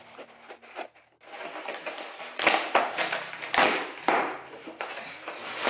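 A package being torn open and handled: a rapid run of crinkling, rustling scrapes that grows louder about a second in.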